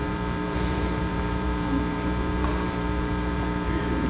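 Steady electrical mains hum, faint, with many even overtones giving it a buzzy edge, over quiet room tone.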